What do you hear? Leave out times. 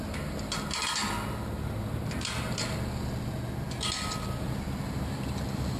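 Steady wind rushing over the microphone.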